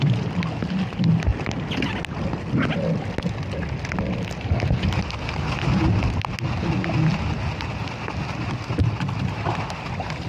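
Rain pattering with wind noise, with many scattered sharp taps and crackles.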